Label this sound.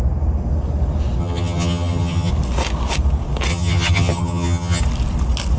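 machete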